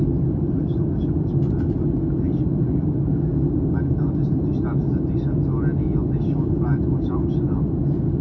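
Steady cabin noise of a Boeing 737-900 airliner in flight: the even, deep sound of its jet engines and airflow heard from inside the cabin. Voices talk faintly over it.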